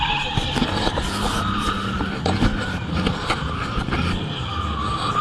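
Drift cars' engines running, with tyre squeal from cars drifting.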